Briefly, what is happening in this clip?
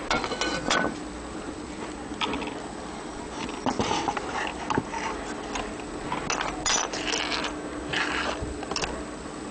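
Brass parts of a French mantle clock being handled: irregular metallic clicks, clinks and knocks.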